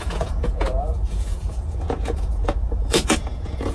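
Light handling knocks and rustles of a clear plastic storage bin, then two sharp clicks close together about three seconds in as its plastic lid snaps shut.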